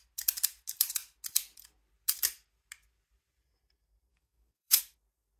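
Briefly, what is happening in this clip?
Dex magnetic padlock being picked in the hands: fast, dense runs of small metallic clicks and rattles from the shackle and body being worked.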